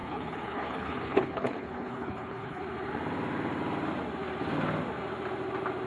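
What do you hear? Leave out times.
Kazuma ATV engine: a few light clicks.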